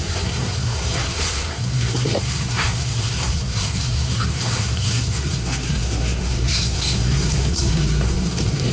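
Pork cheeks being mixed with satế chili marinade in a bowl: soft stirring and handling noises with scattered small clicks and clinks, and one sharp click near the end, over a low steady rumble.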